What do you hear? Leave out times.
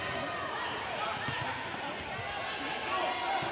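Players and spectators shouting and calling out over each other in a gymnasium, with a futsal ball being kicked and bouncing on the hardwood court.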